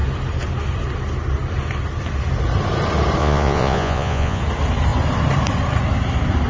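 Engine of an off-road Jeep running with a steady, pulsing low rumble as the Jeep crawls over a rutted dirt trail.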